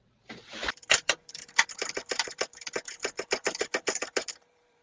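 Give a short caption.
Hand ratchet wrench clicking in two long runs of rapid clicks, separated by a pause with a few single metallic knocks, as the mounting bolts of a rear disc brake caliper are turned out to remove the caliper.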